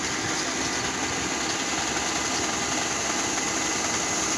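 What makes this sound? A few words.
combine harvester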